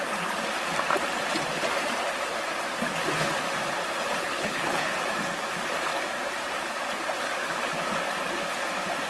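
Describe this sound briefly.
Shallow stream rushing steadily over rocks and gravel.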